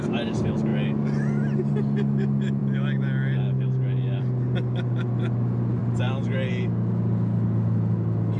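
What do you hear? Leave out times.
Subaru WRX STI's turbocharged flat-four with an aftermarket exhaust, heard from inside the cabin as the car accelerates hard.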